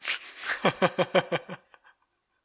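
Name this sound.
laughter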